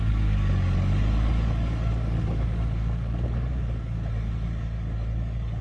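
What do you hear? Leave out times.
Bulldozer's diesel engine running steadily with a low, even note.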